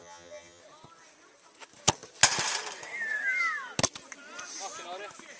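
Three sharp knocks, at about two and a half, nearly two and a half and four seconds in. The second is followed by a hiss lasting about a second and a half, over which two whistle-like tones fall in pitch. Faint talk runs underneath.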